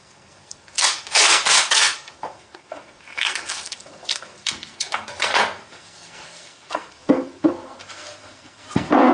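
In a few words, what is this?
packing tape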